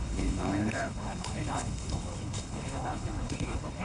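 Sharp smacks of a roundnet ball being hit and bouncing off the net: one about one and a half seconds in and a quick pair about three and a half seconds in, with players' voices in the background.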